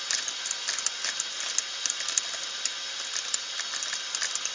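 Typing on a Sun Type 5 keyboard played back at ten times speed, so the keystrokes run together into a fast, dense clatter of clicks.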